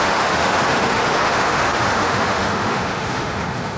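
Large indoor audience applauding, the clapping slowly dying away.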